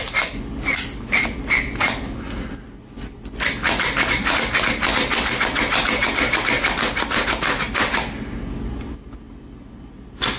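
Hand-held plunger vegetable chopper being pressed over and over as it chops a pepper, its plastic mechanism clacking with each press. A few slow presses come first, then a long run of quick clicks, several a second. After a pause of about two seconds a second quick run starts near the end.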